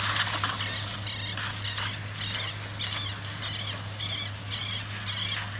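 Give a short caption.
A tractor pulling a round baler-wrapper runs steadily with a low hum, growing slowly fainter as it moves off.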